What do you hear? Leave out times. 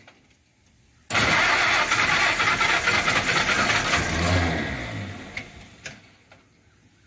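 Willys CJ2A Jeep's Go-Devil four-cylinder flathead engine being started with the choke closed. It catches briefly a few times and dies away each time.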